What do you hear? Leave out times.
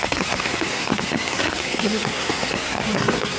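Heavy rain falling on a pond's surface: a steady hiss dense with sharp ticks of individual drops.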